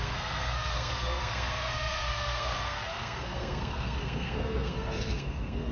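Steady low rumble of racing engines running in the distance at a dirt track, with a short hiss about five seconds in.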